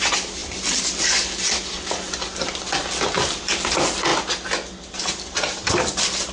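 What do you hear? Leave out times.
A small cardboard box being handled and opened by hand: irregular taps, scrapes and paper rustles.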